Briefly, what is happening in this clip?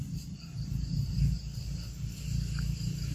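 Insects trilling in repeated short pulsed bursts, high-pitched, with a lower trill joining in now and then.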